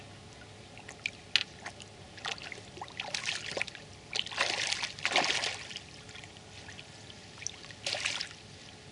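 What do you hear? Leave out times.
A hooked barbel splashing at the water's surface in irregular bursts while it is played in on the rod, after two sharp clicks.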